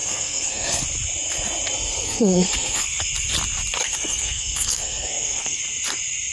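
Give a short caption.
Steady chorus of insects trilling in a high, unbroken drone.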